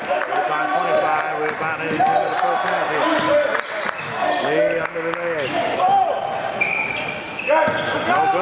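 A basketball being dribbled on a hardwood gym floor during live play, with repeated sharp bounces, many short sneaker squeaks and voices in the gym.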